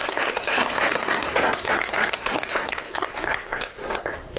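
A small audience applauding, many hands clapping at once, the clapping thinning out near the end.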